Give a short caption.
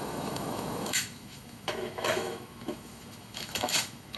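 A refillable metal gas lighter is sparked with a sharp click.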